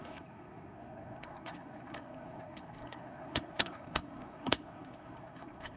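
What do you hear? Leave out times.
Saab C900 seat belt buckle being worked by hand: a long run of sharp plastic and metal clicks and rattles as the new 3D-printed PLA release buttons are fitted and pressed and the metal latch plate is pushed in and released.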